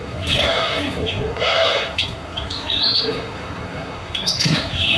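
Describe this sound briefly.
Caged European goldfinch twittering and chirping.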